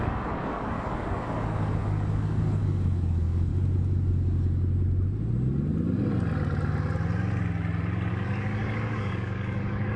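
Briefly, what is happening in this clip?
Bugatti Chiron's quad-turbocharged W16 engine on the road.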